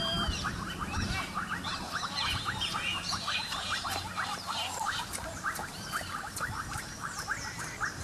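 Outdoor animal calls: birds chirping over a fast, even pulsing call of about five pulses a second.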